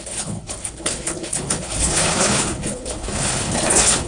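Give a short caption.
Racing pigeons cooing in a loft, broken by several short flurries of wing flapping as a bird is caught by hand.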